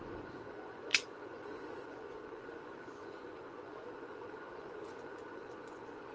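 A single sharp click about a second in, from the small device being handled, over a faint steady background hum, with a few very faint ticks later on.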